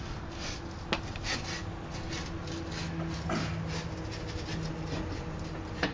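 Metal scraping and rubbing as a fifth-wheel RV's hydraulic landing-gear leg is lowered, with sharp knocks about a second in and again near the end. A steady low hum runs underneath.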